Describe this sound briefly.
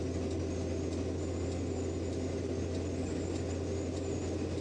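Tow truck driving along a motorway: a steady engine drone over road and tyre noise.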